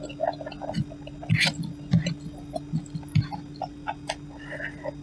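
Eating sounds of noodles being chewed: scattered short wet clicks and smacks, with a few louder knocks, over a steady low electrical hum.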